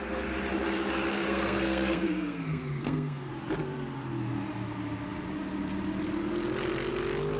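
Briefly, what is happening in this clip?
Racing car engines at high revs, several overlapping, their pitch rising and falling.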